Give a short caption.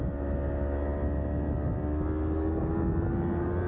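Kawasaki Ninja 250R's parallel-twin engine pulling along a twisty road.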